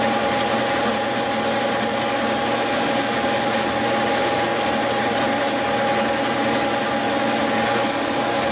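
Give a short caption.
Metal lathe running steadily while a parting tool cuts off a disc from aluminium bar. A steady motor hum.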